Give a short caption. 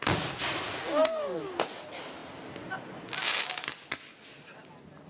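Consumer aerial fireworks going off in quick succession: many sharp pops and crackles throughout.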